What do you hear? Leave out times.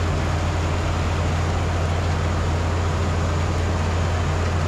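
Ploeger self-propelled pea harvester running steadily while it harvests.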